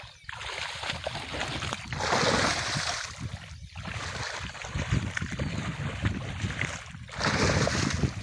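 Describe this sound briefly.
Hooked snakehead fish splashing and thrashing in shallow, grassy water as it is pulled toward the bank, in irregular bursts.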